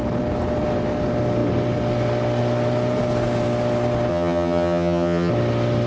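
Outboard motor of an inflatable motorboat running steadily under way with a continuous hum. The boat is going slowly rather than planing. The engine picks up slightly about one and a half seconds in.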